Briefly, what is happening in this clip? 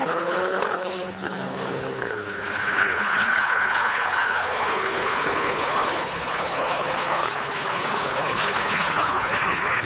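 Several cars driving past on a race track one after another, engines climbing in pitch as they accelerate and dropping back at gear changes.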